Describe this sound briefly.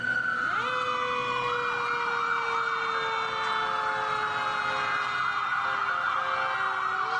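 Emergency vehicle sirens passing: a slow wail rises and falls.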